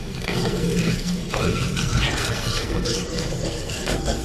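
Light handling noises: small clicks, scraping and rubbing, with one sharper click about half a second in.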